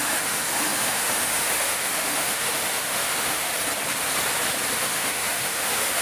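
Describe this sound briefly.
Stream water rushing over rocks: a steady, even hiss with no break.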